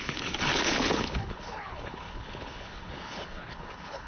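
A woven plastic shopping bag being handled as shoe boxes are packed into it: one loud rustle about a second in, then quieter, with faint voices in the background.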